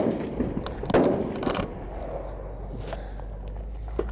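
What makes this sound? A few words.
rifle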